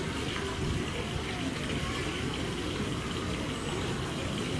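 Steady rush of running water, with faint voices far off underneath.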